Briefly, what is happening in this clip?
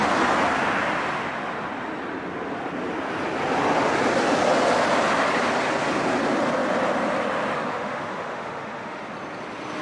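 Airbus A330-300's Rolls-Royce Trent 700 jet engines at climb power just after takeoff: a loud roar with whining tones that fall in pitch as it passes.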